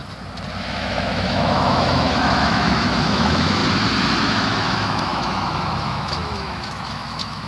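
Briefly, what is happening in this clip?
A Haflinger horse walking on gravel.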